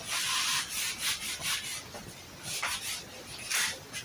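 Handheld eraser wiped back and forth across a whiteboard: faint, repeated rubbing strokes, with one short louder stroke about three-quarters of the way through.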